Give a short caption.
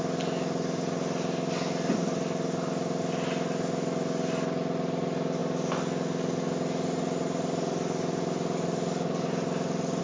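An airbrush with a 0.3 mm nozzle sprays undiluted chipping fluid in a steady hiss, over the constant hum of an air compressor. The undiluted fluid spits from the nozzle and lays down fine droplets.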